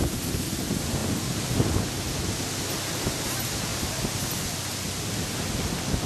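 Steady wind rushing over the microphone, with irregular low rumbles as gusts buffet it.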